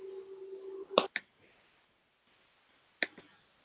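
Sharp computer mouse clicks, two close together about a second in and another near the end, over a faint steady low hum that stops just as the first clicks come.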